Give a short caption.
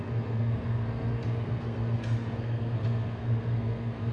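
Metal spoon and fork clinking and scraping against a dinner plate now and then, over a loud, steady low hum.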